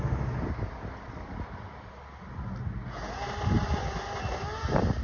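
Ryobi ONE+ OCS1830 18 V brushless cordless chainsaw starting about halfway through and running with a steady motor whine, then cutting off near the end. Wind noise on the microphone before it starts.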